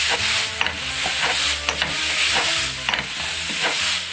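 A stainless ladle stirring and scraping pork belly and kimchi in a sauce of syrup, chili powder and soy sauce around a frying pan, with the food sizzling as it fries. Repeated short knocks and scrapes of the ladle against the pan.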